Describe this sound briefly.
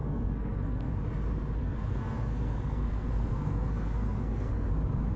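Steady low rumble of a car's engine and tyres on asphalt, heard from inside the cabin while driving.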